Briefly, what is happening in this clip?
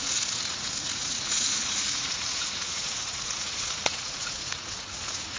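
Pork belly–wrapped asparagus rolls sizzling in hot fat in a skillet: a steady frying hiss.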